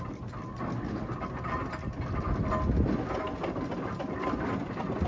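Early-1900s Ruston Proctor 4 hp single-cylinder steam traction engine running, with an even, rhythmic beat.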